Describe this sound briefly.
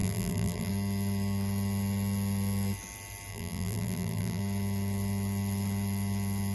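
CNC P6 rotary tattoo pen running with a steady low buzz.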